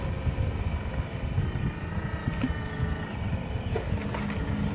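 Electric motors of a 1:12 scale radio-controlled excavator whining steadily as the long boom swings round and lifts a bucket of mud, with a few light clicks. A low rumble of wind on the microphone runs underneath.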